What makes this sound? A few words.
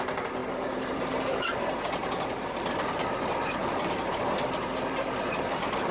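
grinder mixer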